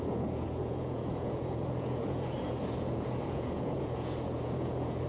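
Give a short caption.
Interior running sound of a JR Hokkaido H100 diesel-electric railcar, recorded above its powered bogie: a steady low drone from the diesel engine and drive under a rumble of wheels on rail.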